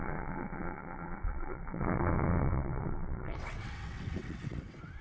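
Slowed-down, pitched-down sound of a hobby-grade RC truck jumping, with a heavy thump about two seconds in as it lands on the asphalt. From about three and a half seconds the sound runs at normal speed with tyre and motor noise. Near the end a falling pitch sweep marks the sound slowing down again.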